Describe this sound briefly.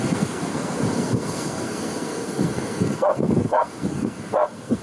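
Wind on the microphone over the wash of the sea, broken by five short, sharp bark-like calls.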